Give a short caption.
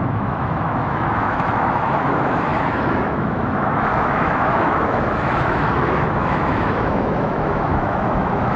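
Motorway traffic: lorries and cars passing one after another.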